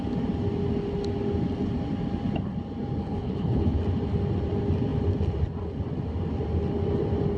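Airbus A320 cabin noise heard from a window seat over the wing during descent: a steady roar of engines and rushing air with a constant hum running through it.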